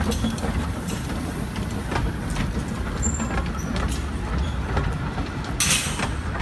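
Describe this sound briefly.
Narrow-gauge train pulled by the Quarry Hunslet saddle-tank steam locomotive "George B" moving off and rolling past close by, its steel wheels clicking over the rail joints.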